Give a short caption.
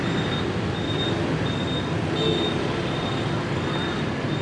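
Street traffic, mostly motorbikes and cars, running steadily.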